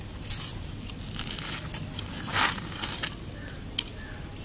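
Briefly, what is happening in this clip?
Metal hand tools clinking and tapping as they are picked up and worked against a pipe fitting: a handful of sharp, separate clinks.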